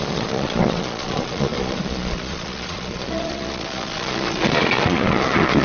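Thunderstorm: steady rain with rumbling thunder, and a loud clap of thunder about five seconds in.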